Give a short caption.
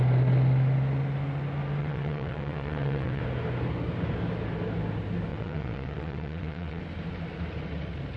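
Jaguar car's engine running steadily as the car drives.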